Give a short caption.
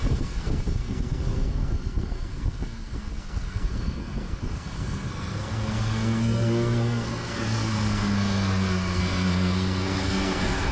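Ferrari F430's V8 engine being driven hard around an autocross course.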